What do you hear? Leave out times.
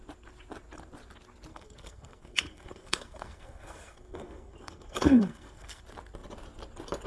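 Close-miked chewing and crunching of a mouthful of Thai pounded rice-noodle salad with prawns and raw greens: scattered wet clicks and crisp crunches.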